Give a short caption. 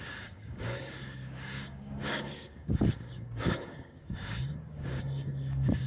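A person breathing heavily close to the microphone, in short irregular puffs.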